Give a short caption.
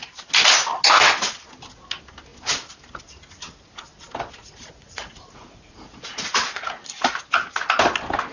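A cordless drill/driver runs in several short bursts, driving screws to fasten the motor housing back onto a DeWalt miter saw. Between the bursts, parts click and knock as they are handled and fitted.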